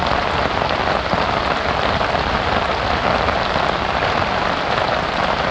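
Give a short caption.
Steady rain falling, an even hiss of countless drops that holds the same level throughout.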